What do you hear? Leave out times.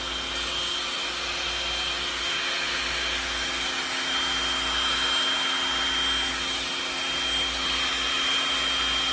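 Electric heat gun switched on, its fan whine rising as it spins up.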